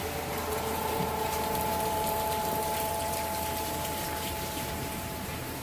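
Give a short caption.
Steady rain falling outside, an even hiss.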